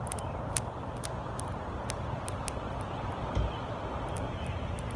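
A swamp darner dragonfly's mandibles crunching its insect prey: faint, irregular, crisp ticks several times a second. Under them runs a steady low background hum.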